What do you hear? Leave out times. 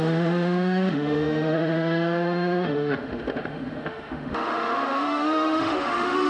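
Rally cars passing at full racing speed, one after another, with hard cuts between them. Engines rev high and rise in pitch under acceleration, step down at each upshift, and drop as a car lifts and brakes for a bend.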